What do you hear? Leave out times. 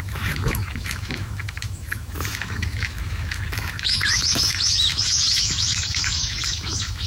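Two cats crunching dry kibble, a faint stream of small crunches and clicks.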